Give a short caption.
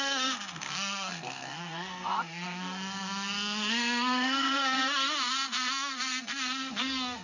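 RC powerboat driven by a converted two-stroke chainsaw engine, running at high revs.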